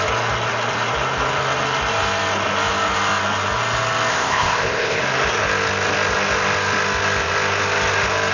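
Cordless drill running steadily under load, boring a 5/8-inch hole through a metal bracket after a pilot hole.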